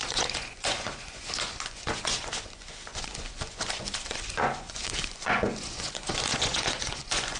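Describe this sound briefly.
A tarot deck being shuffled by hand: a continuous, uneven run of soft card clicks and rustling slaps.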